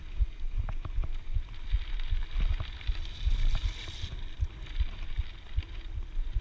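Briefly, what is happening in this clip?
Scott Genius full-suspension mountain bike ridden along dirt singletrack: tyre noise on the dirt with frequent clicks and rattles from the bike over bumps, under a low rumble of wind buffeting the camera's microphone.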